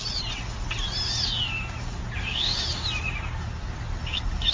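Three high whistled calls, each rising and then falling, like a bird calling, over a steady low rumble. A few faint clicks come near the end.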